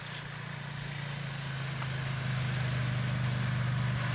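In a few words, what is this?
ATV engine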